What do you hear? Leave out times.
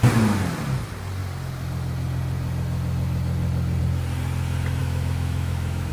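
Volkswagen Amarok's 3.0 V6 turbodiesel idling through a new downpipe and straight-through 4-inch exhaust, a steady deep drone.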